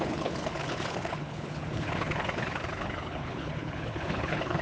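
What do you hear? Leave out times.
Class 37 diesel-electric locomotive passing: its English Electric V12 diesel engine running, growing louder as it approaches.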